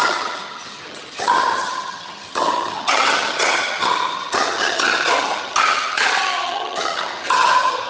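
A pickleball rally: paddles striking a hollow plastic pickleball in a quick, uneven series of sharp pops, about a dozen, each with a short ring, echoing in a large hall.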